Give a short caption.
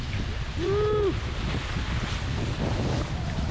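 Wind buffeting the microphone over the rush and splash of water along the hulls of a Hobie Getaway catamaran under sail.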